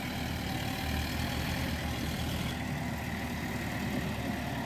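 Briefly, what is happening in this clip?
Farm tractor's diesel engine running under load as it pulls a heavily loaded sand trolley over soft ground.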